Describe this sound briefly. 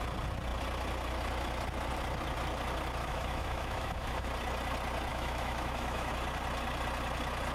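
A 2005 Peterbilt 379's diesel engine idling steadily.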